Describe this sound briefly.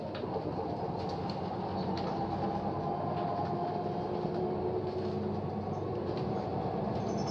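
Interior of a Mercedes-Benz O 530 Citaro city bus under way: engine and drivetrain whine with body rattles.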